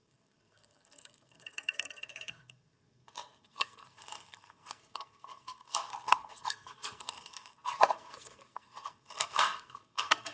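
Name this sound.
metal parts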